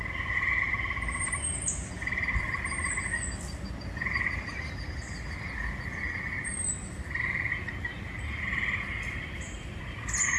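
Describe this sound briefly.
Frogs calling in a chorus.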